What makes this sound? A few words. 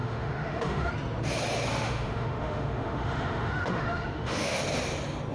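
breathing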